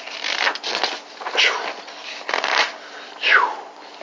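Thin Bible pages being leafed through by hand: a series of about six short paper rustles and swishes.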